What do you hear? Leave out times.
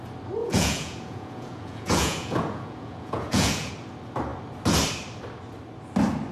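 Punches repeatedly smacking a handheld makiwara board, a sandbag on the mat and a focus pad.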